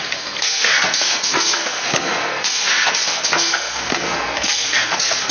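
Paper-bag take-off conveyor on a packaging line running, with its flap-closing rods and belts working. It makes a steady machine noise with frequent irregular clacks and knocks.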